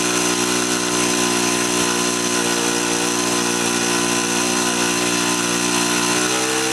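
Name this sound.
model aircraft engine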